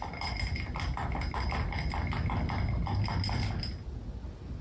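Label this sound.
spoon and bowl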